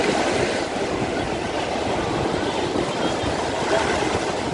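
Shallow surf washing over the beach, with wind noise on the microphone; a steady, even rush.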